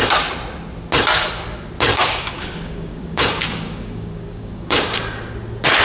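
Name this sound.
air pistol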